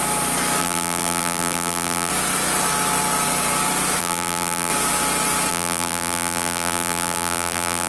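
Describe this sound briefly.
Portable band sawmill's engine running at a steady high speed while the band blade cuts along an oak log.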